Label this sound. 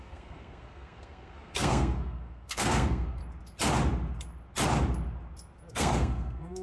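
gunshot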